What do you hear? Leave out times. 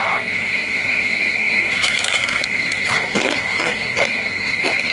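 Night crickets chirping in a steady high trill, with a low steady drone beneath.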